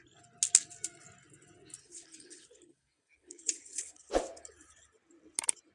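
Pigeons cooing, with a few knocks and clatters of dry firewood sticks being handled. One louder thump comes about four seconds in.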